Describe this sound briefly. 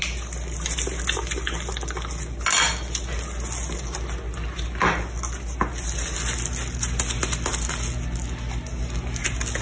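A plastic measuring spoon knocking and scraping against a glass plate while scooping sticky peanut dough.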